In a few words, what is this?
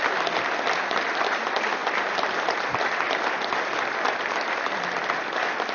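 applause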